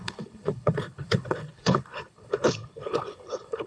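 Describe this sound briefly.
Irregular light clicks and knocks of hard plastic, as the curved perforated back plate and tank of a battery knapsack sprayer are handled and moved against each other.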